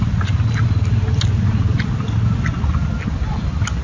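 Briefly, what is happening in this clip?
Someone chewing crusty bánh mì close to the microphone: scattered small crunching clicks over a low steady rumble.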